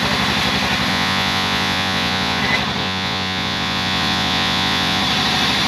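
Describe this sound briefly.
Sawmill band saw and its drive running steadily: a loud, even machine hum with a constant high whine.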